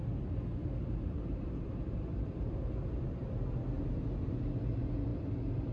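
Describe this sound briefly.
Tunnel car wash air-dryer blowers running.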